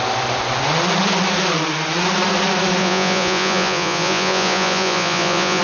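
Large hexacopter's six electric motors and propellers, driven by Castle Creations Phoenix Edge 100 speed controllers, lifting off and hovering. A steady whirring drone over a rush of propeller wash; its pitch rises about a second in as the craft climbs, dips briefly, then holds.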